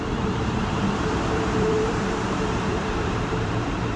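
Passenger train pulling into the station platform: a steady rush of wheels and air with a steady hum running through it, loudest about two seconds in.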